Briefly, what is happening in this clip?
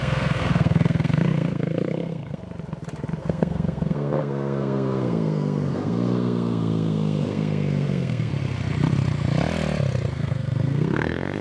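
Off-road motorcycle engines revving up and easing off again and again, the pitch climbing in repeated rises as the bikes accelerate along a dirt trail.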